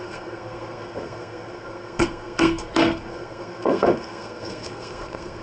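Sharp knocks of wood against wood as the cedar bird feeder frame is handled on the workbench: three knocks about two seconds in, then two more a second later.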